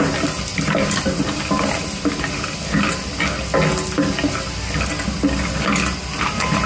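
Wooden spatula stirring chopped nuts roasting in ghee in a stainless steel pot: irregular scrapes and light knocks against the steel, about one or two a second, with the nuts rattling.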